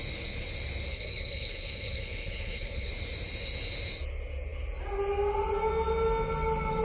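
Insects droning steadily on one high note, switching a little past three and a half seconds in to evenly spaced chirps about three a second. About four and a half seconds in, a held low eerie tone comes in underneath.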